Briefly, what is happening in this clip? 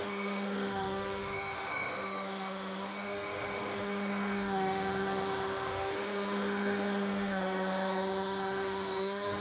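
Vax Dynamo Power Pet bagless upright vacuum cleaner running on carpet, picking up dog hair, its motor tone wavering slightly in pitch.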